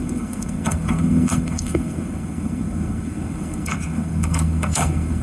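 A few faint, sparse clicks of a metal transfer tool against the needles of a Brother knitting machine as knitted loops are hung onto them, the sharpest about four and a half seconds in.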